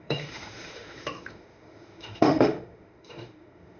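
Milk poured into an empty glass blender jug, splashing against the glass, with a few knocks of glassware being handled on a wooden table.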